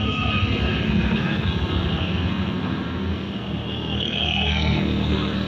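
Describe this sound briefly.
Road traffic passing: motorcycles and a small van driving by with their engines running, growing louder as they come closer.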